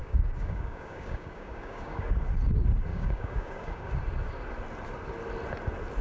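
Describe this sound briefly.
Wind buffeting a body-worn camera's microphone in gusts.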